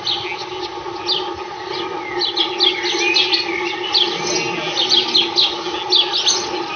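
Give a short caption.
European goldfinch twittering: a rapid, continuous run of short, high chirps. A steady low hum runs underneath.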